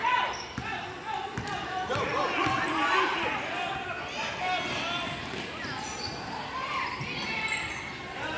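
Basketball dribbled on a gym floor in a string of bounces, under overlapping shouts and chatter from players and spectators, echoing in the large hall.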